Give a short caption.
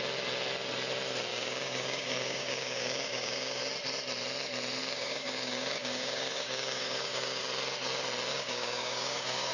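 Supersport-class pulling tractor's diesel engine running flat out at its capped maximum of 2700 rpm, under load through a pull down the track. The steady engine note wavers slightly.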